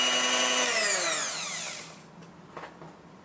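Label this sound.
hand mixer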